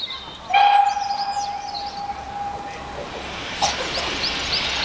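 Steam whistle of GWR Castle Class locomotive 4079 Pendennis Castle, one steady blast of about two and a half seconds. About a second later steam starts hissing from the cylinder drain cocks and grows louder, the locomotive getting ready to move off. Small birds chirp over it.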